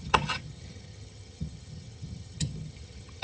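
A few light clicks and taps from hands and tools being handled at a fly-tying vise: a cluster about half a second in, one near the middle, and a quick run of clicks near the end.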